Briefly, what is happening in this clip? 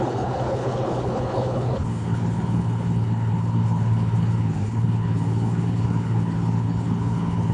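Tractor engines running steadily while pulling soil bed-forming implements, with a steady hum.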